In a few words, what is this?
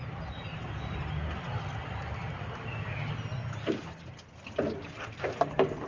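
birds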